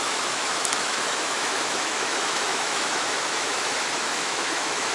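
Fast stream current rushing steadily over rock, with two faint ticks about a second in.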